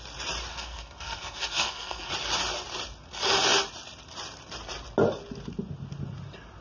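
Plastic wrap crinkling and tearing as it is pulled off a drill press's steel column, then a single sharp knock about five seconds in as the metal column is set down on the bench, with a short ring after it.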